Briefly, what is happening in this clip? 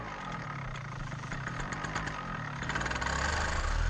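Paramotor engine idling.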